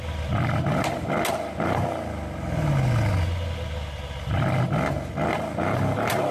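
Mercedes-AMG GLE 63 S's M157 twin-turbo V8 revved while standing still: a quick series of sharp throttle blips, the revs falling back to idle, then a second series of blips near the end.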